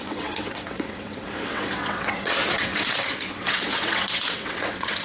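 Aluminium foil around a takeaway portion of roasted meat crinkling and crackling as it is handled, with a fork picking through the meat, in irregular crackles and light ticks that get busier about halfway through.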